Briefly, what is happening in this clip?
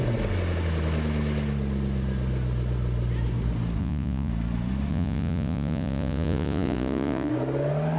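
McLaren 12C's 3.8-litre twin-turbo V8 being revved while stationary.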